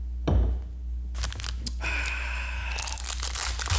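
A sports-card pack's wrapper being torn open by hand, crinkling and then tearing in a rapid run of rips near the end. A thump about half a second in.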